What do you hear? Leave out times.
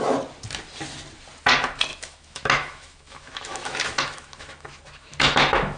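A deck of tarot cards being handled and shuffled by hand.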